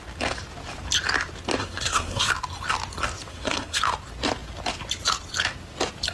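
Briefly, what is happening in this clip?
Thin shards of clear ice being bitten and chewed.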